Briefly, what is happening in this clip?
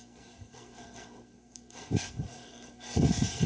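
A person vaping and breathing.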